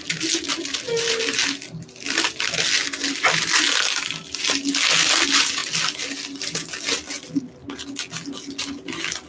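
Clear plastic wrapping around a cup crinkling and rustling in quick, irregular crackles as it is handled and cut open with scissors, busiest in the middle.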